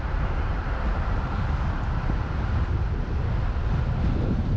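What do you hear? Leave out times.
A Jeep Wrangler's engine running as it drives, heard from a camera mounted on its hood, with road noise.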